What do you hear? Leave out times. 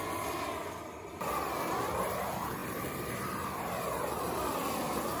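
Handheld gas torch flame burning loudly and steadily as it chars the surface of a log beehive, its tone sweeping up and down over and over as the flame is moved across the wood.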